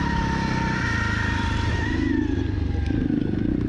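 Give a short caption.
2019 Apollo 250RX dirt bike's four-stroke single-cylinder engine under way on a trail ride, its pitch rising and falling as the throttle opens and closes and the gears change.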